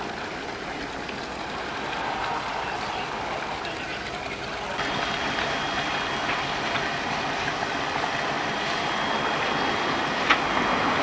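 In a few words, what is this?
boat engine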